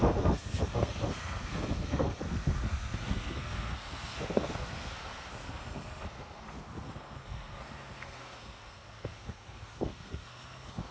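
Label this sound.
wind noise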